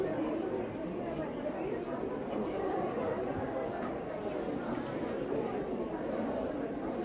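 Steady hubbub of many overlapping voices, indistinct chatter with no clear words, from shoppers and checkout staff in a busy supermarket.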